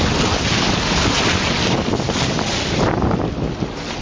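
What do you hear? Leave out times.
Wind buffeting the microphone over water rushing past a moving boat, a steady hiss that swells in gusts.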